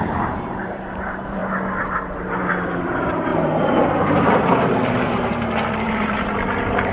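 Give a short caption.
An F-22 Raptor jet fighter and a P-51 Mustang piston-engined fighter flying past together in formation.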